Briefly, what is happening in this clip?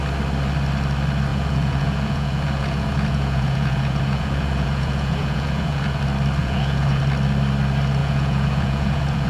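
Piston engine and propeller of a single-engine light aircraft running steadily in flight, heard inside the cabin as a constant low drone.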